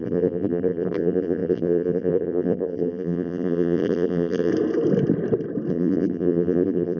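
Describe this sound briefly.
Scuba diver's breathing through a regulator heard underwater through a waterproof camera's microphone: a steady muffled rush.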